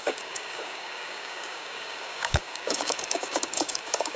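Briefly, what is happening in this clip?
A few separate clicks.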